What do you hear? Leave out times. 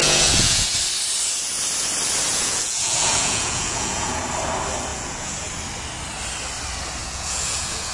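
A six-outlet LED Lord Fog 6 fog machine jetting out fog with a steady hiss over a low hum.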